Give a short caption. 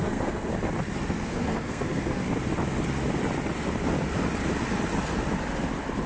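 Wind buffeting the microphone over the steady running of car engines in a slow-moving column of cars.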